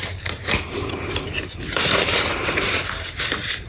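Hands handling polymer banknotes and a plastic binder pocket: soft rustling and crinkling with scattered light clicks, and one sharper click near the end.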